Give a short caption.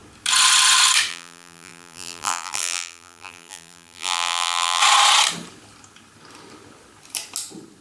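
Porst Reflex LPZ Super 8 camera's motor running in repeated bursts as the run button is pressed and let go: a steady whir that starts and stops sharply.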